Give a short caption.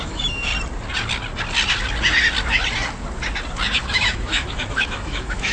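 A flock of gulls calling.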